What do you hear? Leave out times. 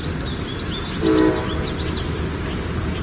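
Steady high insect drone from a summer countryside.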